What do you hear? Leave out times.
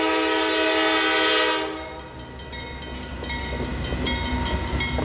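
Diesel freight locomotive blowing its multi-note air horn for a grade crossing.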